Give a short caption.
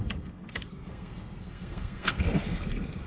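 Wind buffeting the microphone and water lapping against a small boat's hull, with a few light handling clicks and some brief faint high chirps.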